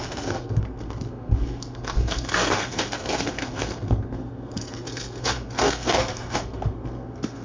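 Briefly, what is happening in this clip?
Trading cards being thumbed through one by one in the hands.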